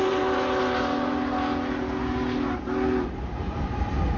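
Union Pacific train passing with its whistle held on a steady chord. The whistle breaks briefly and stops about three seconds in, leaving the steady rumble of the cars on the rails.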